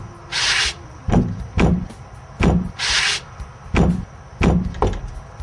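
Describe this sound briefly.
Knocking on a door.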